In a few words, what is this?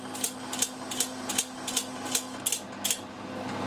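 metal lathe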